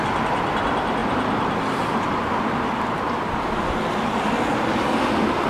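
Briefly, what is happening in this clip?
Road traffic on a city street: a steady wash of passing vehicles.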